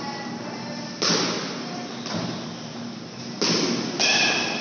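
Three sharp smacks of pitched baseballs hitting their target: one about a second in, then two close together near the end. Each sound rings on briefly in a large indoor hall.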